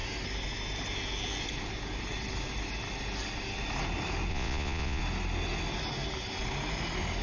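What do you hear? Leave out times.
Hino truck's diesel engine running steadily.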